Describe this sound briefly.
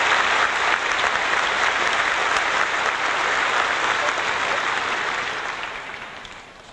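Audience applauding steadily.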